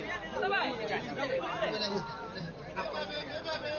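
Several people talking at once in overlapping chatter, with a few faint sharp clicks near the end.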